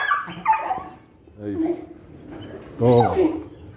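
Fila Brasileiro dogs in a brief scuffle, barking and yelping, as the big male corrects the young female. There is a loud outburst at the start and another about three seconds in.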